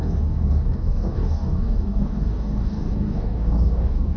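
Motor vehicle running, a steady low rumble that eases off near the end.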